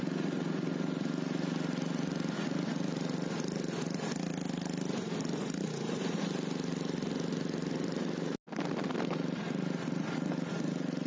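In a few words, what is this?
motorcycle engine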